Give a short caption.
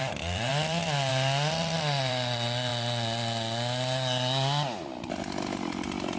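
Two-stroke chainsaw cutting into a large ash trunk at full throttle, its pitch sagging and recovering several times as the chain bogs under load.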